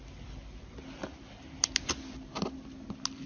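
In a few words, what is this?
slime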